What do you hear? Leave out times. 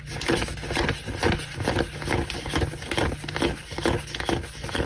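Canadian polymer banknotes being counted by hand.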